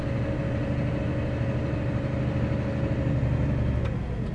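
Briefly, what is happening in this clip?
John Deere tractor's diesel engine running steadily, heard from inside the cab while the auger cart unloads corn.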